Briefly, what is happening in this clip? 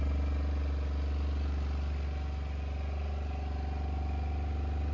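Kawasaki Ninja 125's single-cylinder engine idling steadily.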